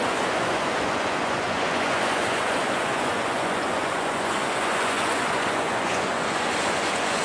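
A steady rush of strong wind on the microphone, mixed with choppy, wind-whipped estuary water washing at high tide.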